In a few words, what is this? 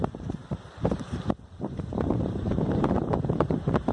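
wind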